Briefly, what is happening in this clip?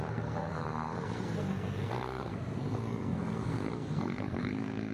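A pack of pit bikes racing together: several small motorcycle engines revving up and down at once, their pitches overlapping and shifting as riders accelerate and back off.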